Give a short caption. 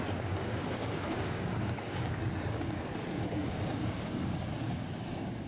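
Ride-on miniature train locomotive running with a steady low engine drone.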